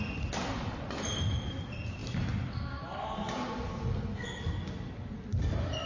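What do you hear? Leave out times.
Badminton hall sounds: sharp smacks of rackets hitting shuttlecocks.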